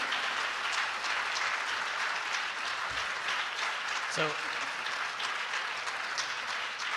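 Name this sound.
audience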